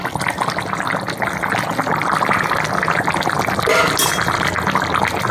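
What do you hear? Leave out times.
Chicken curry boiling briskly in an open pan over a raised flame, the thick gravy blipping with many small bubble pops.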